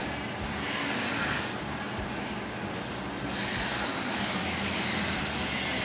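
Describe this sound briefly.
Hydraulic tube bender's pump motor running with a steady drone while steel tube is bent.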